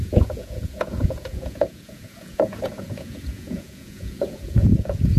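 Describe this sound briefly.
A small boat being paddled along.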